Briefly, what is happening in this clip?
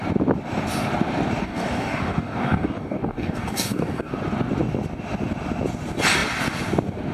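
Steady low rumble of a heavy truck idling, rough with wind on the microphone.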